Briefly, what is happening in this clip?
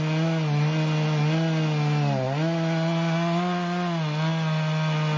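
Echo CS-590 Timber Wolf two-stroke chainsaw at full throttle, bucking a white oak log, its pitch sagging briefly now and then as the chain bites into the wood.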